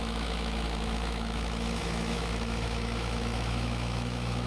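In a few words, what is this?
tractor engine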